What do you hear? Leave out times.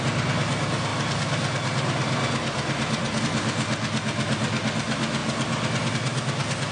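MLW MX636 diesel-electric locomotive's V16 ALCO 251 engine running steadily while the locomotive stands, with a fast, even exhaust beat.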